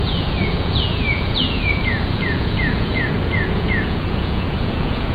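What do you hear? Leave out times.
A songbird singing a phrase of downward-slurred notes: a few long slurs.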